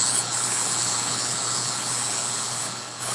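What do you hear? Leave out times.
Steady low electrical mains hum with a high hiss over it.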